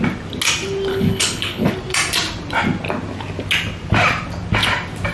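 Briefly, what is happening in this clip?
Wet lip smacking and open-mouth chewing while eating fufu dipped in peanut soup.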